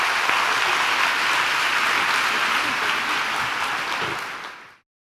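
Large audience applauding at the close of a talk, a dense steady patter of clapping that fades out and cuts to silence about four and a half seconds in.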